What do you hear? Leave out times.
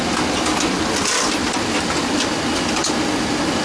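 Steady hum and rush of air inside a parked Boeing 737NG cockpit, from its air conditioning and equipment fans. A few scattered clicks break in.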